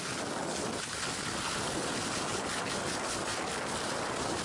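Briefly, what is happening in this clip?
Wind rushing over the microphone of a camera carried on a downhill ski run, mixed with the hiss and scrape of skis over hard-packed snow.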